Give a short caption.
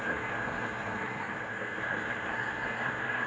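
Mobile rice mill driven by a diesel engine, running steadily while milling paddy.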